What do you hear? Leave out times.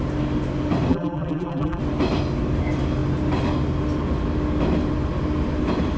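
Tosa Kuroshio Railway 9640 series diesel railcar running between stations.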